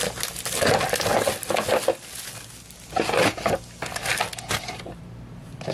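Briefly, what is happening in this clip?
Arancini deep-frying in oil: a steady sizzle over a low hum, with a few sharp pops.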